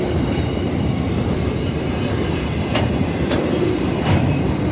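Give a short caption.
Freight train's loaded container wagons rolling past at steady speed: a continuous rumble of wheels on rail, with sharp clicks scattered through it as the wheels cross rail joints.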